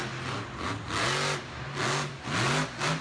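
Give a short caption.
Monster truck's supercharged V8 revving hard in repeated rising and falling bursts as it drives and jumps over dirt ramps, echoing across a stadium.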